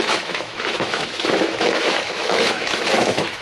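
Crinkling and rustling of a padded mailing envelope being handled and reached into as its contents are pulled out.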